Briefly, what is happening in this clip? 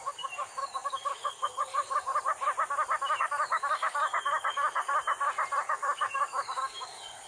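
Damara red-billed hornbill calling.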